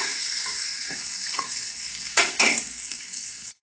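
Beef pieces sizzling in hot oil in a frying pan, easing off a little, with a couple of sharp knocks about two and a half seconds in. The sound cuts off suddenly near the end.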